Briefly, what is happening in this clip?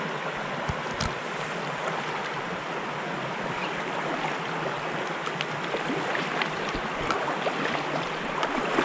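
Trout stream water running steadily over a riffle.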